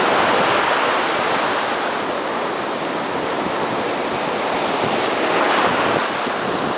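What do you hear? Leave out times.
Ocean surf breaking and washing up the beach, foamy water rushing around the shallows.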